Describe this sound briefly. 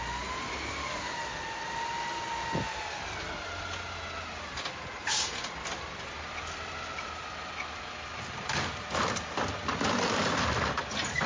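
Mack LEU garbage truck with a McNeilus front-loader body pulling ahead, its engine tone rising and falling.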